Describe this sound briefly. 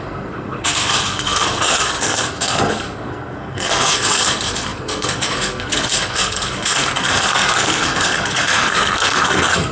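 Aluminium foil crinkling and rustling as it is handled and pressed over a hookah bowl.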